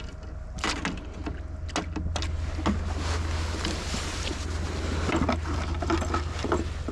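A hooked carp splashing at the water's surface while it is handled on the line, with irregular knocks and clicks from the handling, over a steady low hum. The sound cuts off abruptly near the end.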